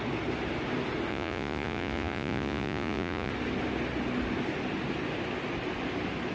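Steady rushing noise with a faint low hum running under it.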